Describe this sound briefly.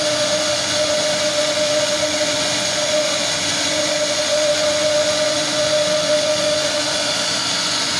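CNC router spindle running steadily while its fine carving bit cuts a relief into a wooden board: a steady whine over the hiss of the cut.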